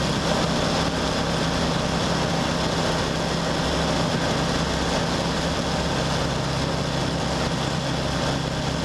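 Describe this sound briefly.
Rans S-6S Coyote II light aircraft's engine and propeller droning steadily, heard from inside the cockpit in flight.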